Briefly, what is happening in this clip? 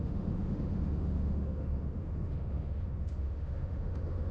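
Scania S770's V8 diesel engine running steadily under way, a deep low rumble.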